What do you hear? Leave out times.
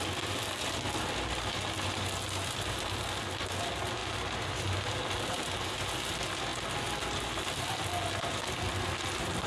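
Mustard oil sizzling steadily in a pan as sliced onions, garlic and dried red chillies fry for a tempering (baghar), while being stirred, with a few sharp clicks.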